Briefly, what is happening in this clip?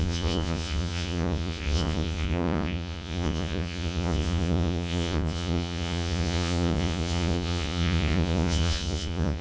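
Mountain bike rolling fast downhill on a loose gravel dirt track: tyres crunching and the bike rattling over stones, with wind buffeting the microphone.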